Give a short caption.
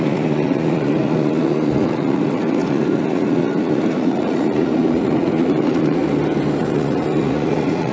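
Shark AV2501AE robot vacuum running across a carpet: a steady drone from its suction motor and brushroll, with a low hum underneath.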